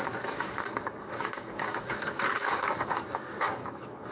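Folded paper instruction sheet being unfolded and handled, rustling and crackling in a quick, irregular run of small clicks.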